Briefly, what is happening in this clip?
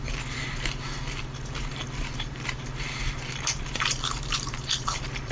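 Close-miked chewing and biting into bone-in fried chicken, with many irregular crunchy clicks, over a steady low hum.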